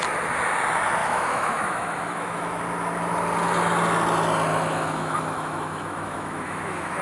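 Road noise of a car travelling on a highway: a steady rush of tyres and wind with a low engine hum, swelling a little about halfway through as another vehicle passes alongside.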